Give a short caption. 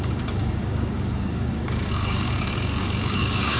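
Canyon Aeroad road bike's chain and cassette running as the rear wheel turns in a work stand.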